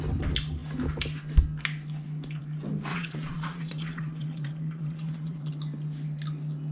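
Someone chewing crisp deep-fried bluegill fillets close to the microphone, with many small crunches early on that thin out later and one dull thump about one and a half seconds in. A steady low hum runs underneath.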